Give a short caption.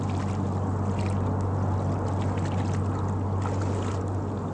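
Stand-up paddle strokes in calm water.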